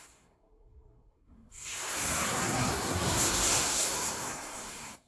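Homemade green fire composition of barium nitrate, magnalium and CPVC burning with a hiss. One burn dies away at the start, a second flares up just under two seconds in and cuts off suddenly near the end.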